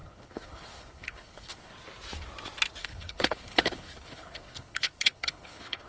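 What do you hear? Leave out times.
Outdoor gear being handled.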